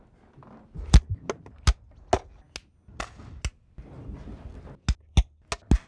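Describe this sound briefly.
A rapid run of film clapperboard sticks snapping shut.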